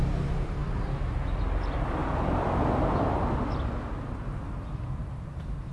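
Road traffic rumbling steadily, with one vehicle passing that swells and fades, loudest about three seconds in.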